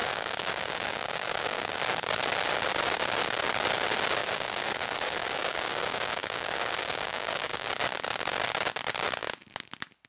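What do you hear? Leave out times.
'Amazing' firework cake firing its finale: a dense, unbroken crackle of countless small pops from its crackling stars.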